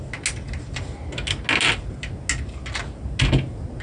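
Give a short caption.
Plastic LEGO bricks being handled and pressed together onto a small model car: a run of irregular sharp clicks and snaps, with a few louder snaps in the latter half.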